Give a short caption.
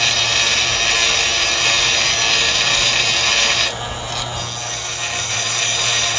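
Bench grinder grinding the sides of a 5/8-inch steel hex nut held against the wheel.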